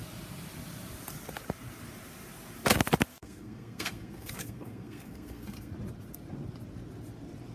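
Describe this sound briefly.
Automatic tunnel car wash heard from inside the car: a steady low wash of machinery and water noise.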